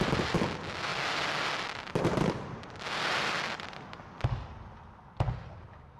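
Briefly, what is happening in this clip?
Fireworks display.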